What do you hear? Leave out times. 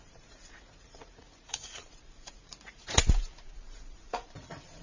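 Paper trimmer's sliding blade cutting a strip of cardstock with a short scraping swish, among light clicks and knocks of craft tools handled on a table.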